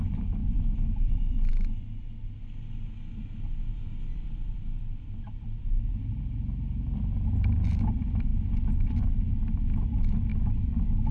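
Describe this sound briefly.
Side-by-side UTV engine running steadily on a rough dirt trail, with scattered knocks and rattles from the chassis and the ground.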